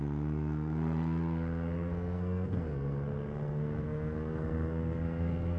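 Yamaha R15's single-cylinder four-stroke engine under hard acceleration. Its pitch climbs steadily, drops once about two and a half seconds in at an upshift, then climbs again.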